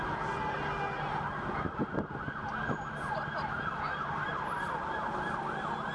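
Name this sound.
siren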